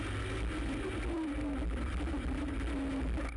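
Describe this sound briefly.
A rock bouncer buggy's LS V8 engine revving hard under load on a hill climb, very loud.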